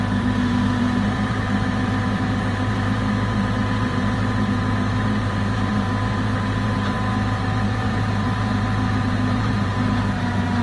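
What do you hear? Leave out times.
Caterpillar TH460B telehandler's diesel engine running steadily while the boom is raised and extended, with a whine above it. The engine note and whine change pitch a few times as the boom hydraulics are worked.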